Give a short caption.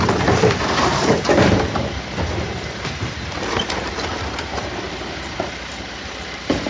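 A rear-loader garbage truck's hydraulic bin lifter tips wheelie bins into the hopper, and the contents clatter and crash in, in three bursts, over the steady hum of the truck's engine and hydraulics.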